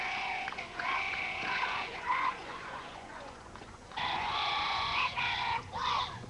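High children's voices calling out in long, drawn-out cheers, several overlapping, in pitched segments of about half a second to a second.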